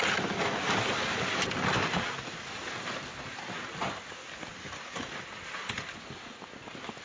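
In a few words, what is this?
footsteps in snow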